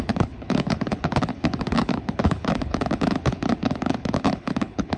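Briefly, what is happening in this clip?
Pirotecnica Senatore fireworks display.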